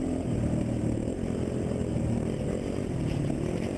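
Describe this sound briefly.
Husqvarna TE 250 enduro motorcycle's single-cylinder engine running under way on a dirt track, its pitch rising and falling with the throttle.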